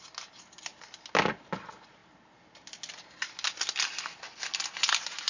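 Small plastic packet crinkling as it is handled and opened by hand: a string of short, sharp crackles, one louder near the start and then a dense run through the second half.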